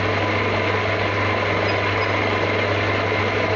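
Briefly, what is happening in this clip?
Milling machine spindle running steadily while a drill bit bores a hole in a metal crank web blank clamped in the vise.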